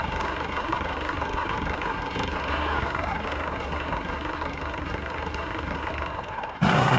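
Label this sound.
engine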